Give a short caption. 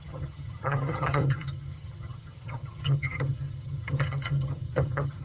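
Scattered knocks, clicks and rattles as a freshly caught catfish is unhooked and handled in a small jon boat, over a steady low hum.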